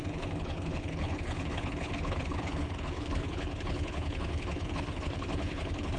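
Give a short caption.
Universal U445 DT tractor's diesel engine running steadily, heard from inside its cab as the tractor is manoeuvred.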